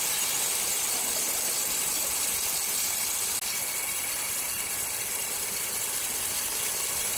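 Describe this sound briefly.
Circular saw blade cutting through wood, a steady hissing rasp.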